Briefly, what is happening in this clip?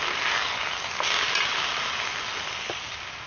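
Slices of pork belly sizzling in a stainless steel frying pan over a small wood-burning stove, a steady frying hiss with small pops.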